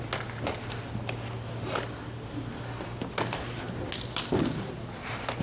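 Fighting sticks clacking together in about a dozen sharp, irregularly spaced knocks as two sparring partners tap rather than strike hard, over a steady low hum.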